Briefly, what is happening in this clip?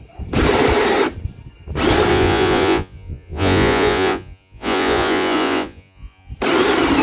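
Makita 18 V cordless drill driving a hole saw into the top of a plastic waste water tank.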